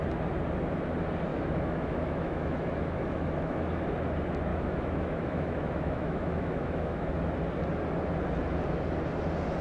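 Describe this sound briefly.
Steady low drone of a tugboat's engine as it works a log boom, with an even wash of outdoor noise.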